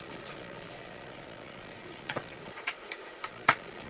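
Drill parts being handled on a workbench: a few sharp clicks and knocks in the second half, the loudest near the end, over a faint steady hum.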